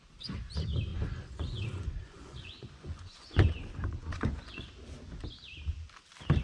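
Knocks and rubbing from an Old Town Predator PDL plastic fishing kayak being pushed up onto a car's roof rack, with one sharp knock about three and a half seconds in. A bird repeats a short chirping call in the background.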